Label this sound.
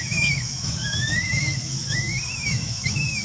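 baby monkey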